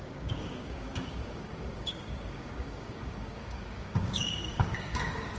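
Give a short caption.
Badminton doubles rally on a wooden indoor court: rackets knocking the shuttlecock back and forth, with shoes squeaking and footfalls on the boards.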